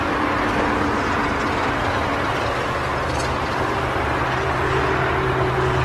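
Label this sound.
ambient noise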